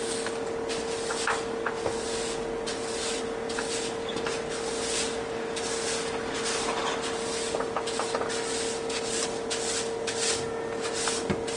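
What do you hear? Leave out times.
A plastic broom sweeping ceramic floor tiles.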